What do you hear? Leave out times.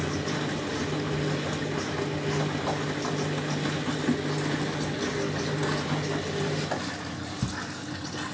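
Candy Grand'O Vita front-loading washing machine filling for its softener rinse: water pouring steadily into the drum.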